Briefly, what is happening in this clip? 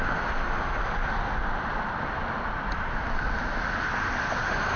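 Road traffic on a multi-lane boulevard: cars passing with steady tyre and engine noise.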